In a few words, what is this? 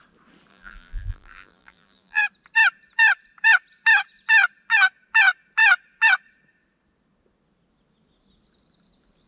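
turkey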